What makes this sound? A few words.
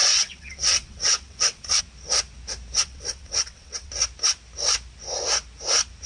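painting on canvas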